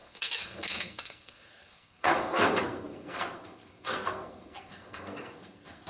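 Light metal clicks and knocks from steel tools being handled against a car's sheet-steel body panel. The loudest is a single clank about two seconds in that rings briefly, followed by a few smaller knocks.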